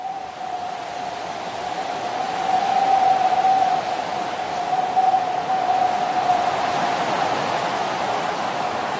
Soundscapes > Nature
blowing wind in forest
antenna, blowing, field-recoding, forest, gale, gust, gusts, nature, trees, wind